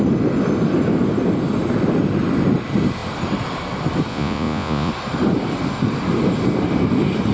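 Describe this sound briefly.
Dassault Falcon three-engine business jet taxiing, its turbofan engines running at low power with a steady rumble and a faint high whine.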